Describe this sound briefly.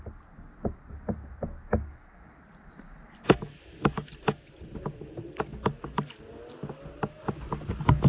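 A fishing kayak being paddled standing up through shallow water: paddle strokes with repeated sharp knocks against the hull.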